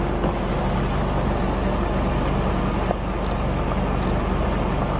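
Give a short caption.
Steady rush of muddy floodwater pouring across a highway, with the low, even hum of vehicle engines running underneath.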